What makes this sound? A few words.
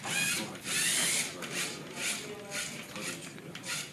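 robot motor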